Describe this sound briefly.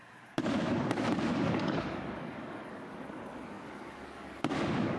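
Fireworks display.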